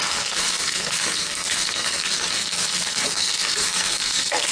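Hot oil sizzling and crackling in a frying pan around masala-coated para fish steaks as they are lifted out with a steel spatula, with a brief knock near the end.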